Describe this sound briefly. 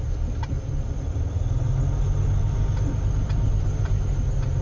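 Caterpillar C13 inline-six diesel engine of a Sterling L9500 dump truck running as the truck is driven slowly, heard from inside the cab as a deep, steady drone.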